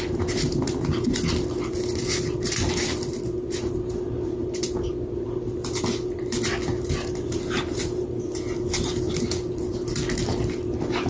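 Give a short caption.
Two small dogs play-fighting on a laminate floor: their claws click and scuffle in quick irregular bursts, with the dogs' breathing and panting.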